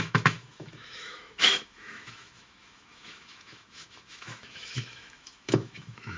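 Short hiss of an aerosol can of contact cleaner sprayed into a spark plug cap about one and a half seconds in, between small clicks and knocks of the cap and lead being handled: a quick run of about five knocks at the start and another run near the end.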